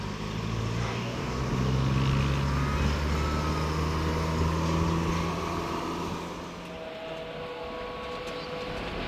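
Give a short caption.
A motor running.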